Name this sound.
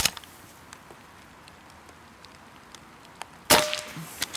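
air rifle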